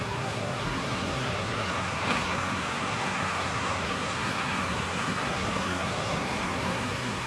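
John Deere 7310R tractor's six-cylinder diesel engine running steadily as the tractor turns on the headland, with a single brief knock about two seconds in.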